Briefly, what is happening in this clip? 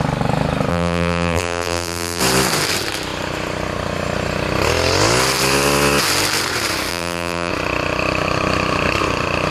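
Stihl KM 90 R KombiMotor's small 4-MIX engine running a string trimmer, idling between three bursts of full throttle.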